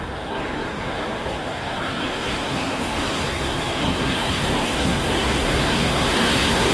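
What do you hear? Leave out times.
Steam-hauled passenger train, LNER A1 Pacific 60163 Tornado and its coaches, passing through a station.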